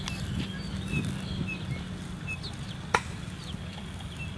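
Scattered short, high bird chirps over a steady low rumble, with one sharp click about three seconds in.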